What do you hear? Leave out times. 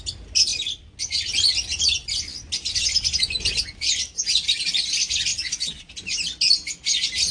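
A flock of lovebirds chattering.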